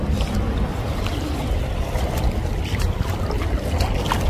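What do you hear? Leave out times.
Shallow seawater lapping over sand and rocks at the water's edge, with many small splashes and trickling ticks, over a steady low rumble of wind on the microphone.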